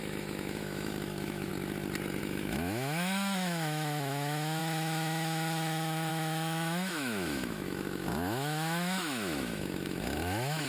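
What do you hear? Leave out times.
Husqvarna T540xp top-handle two-stroke chainsaw revving at full throttle through long cuts, its pitch wavering under load, and dropping back to idle between them.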